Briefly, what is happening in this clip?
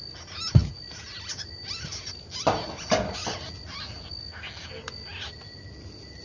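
A steady, high-pitched insect drone in the background.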